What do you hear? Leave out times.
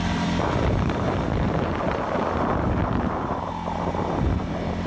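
CFMOTO CFORCE 600 ATV's single-cylinder, liquid-cooled engine running under way, a steady drone.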